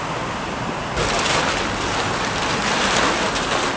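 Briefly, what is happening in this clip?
Fish cakes deep-frying in hot oil: a steady sizzle with scattered sharp crackles and pops.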